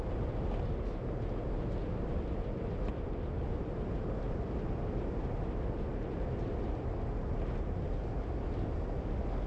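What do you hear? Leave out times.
A car driving at steady speed: a constant low rumble of tyres on the road and the engine, with no change in pace.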